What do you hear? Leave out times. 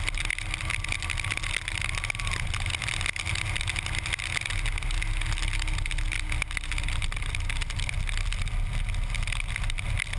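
Harley-Davidson motorcycle's V-twin engine running steadily at cruising speed, with a constant hiss of wind and wet-road spray over it.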